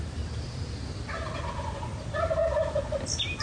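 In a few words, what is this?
turkey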